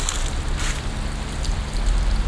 Cuenca, Cuenca, España - #SoundwalkingCuenca 2015-11-27 Crossing a wooden bridge over the Júcar river, Cuenca, Spain
Soundwalking - crossing a wooden bridge over the river Júcar, Cuenca, Spain.
Ludh binaural microphones -> Sony PCM-D100